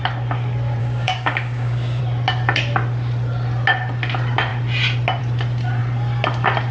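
Wooden spoon tossing broccoli in a white ceramic bowl, knocking against the bowl's sides in about a dozen irregular clacks, over a steady low hum.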